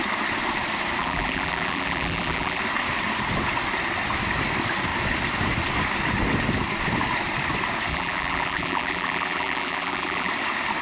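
Small stream of water spilling over rocks into a shallow pool, a steady, even splashing rush that holds at one level throughout.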